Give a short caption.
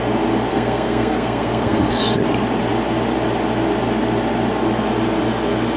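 Light metallic ticks of steel tweezers working inside a brass pin tumbler lock cylinder, picking out the top pins and springs, a few scattered small clicks over a steady room hum from an air conditioner or fan.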